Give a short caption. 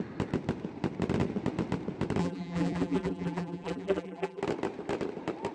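Fireworks display.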